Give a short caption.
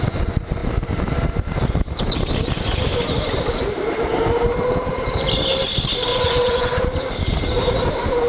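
Go-kart running flat out from the driver's seat: a dense rumble with a motor whine that rises and falls with speed, and short high tyre squeals several times through the corners.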